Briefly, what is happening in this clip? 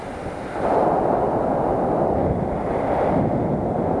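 Airflow rushing over the microphone of a camera carried by a paraglider pilot in flight.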